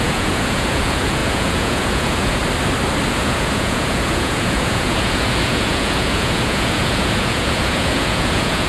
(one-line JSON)
{"title": "Gruia, Klausenburg, Rumänien - Cluj, Someșul Mic, smal dam", "date": "2014-05-19 10:00:00", "description": "At the river Someșul Mic, that leads through the city of Cluj at a a small dam. The sound of the hissing, speeded up water.\ninternational city scapes - field recordings and social ambiences", "latitude": "46.77", "longitude": "23.59", "altitude": "336", "timezone": "Europe/Bucharest"}